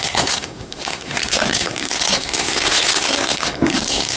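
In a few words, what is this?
plastic wrap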